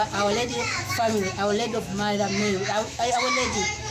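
A woman's voice in a lilting, partly sung delivery, with children's voices behind it.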